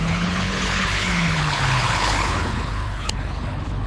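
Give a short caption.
A car driving by on the street.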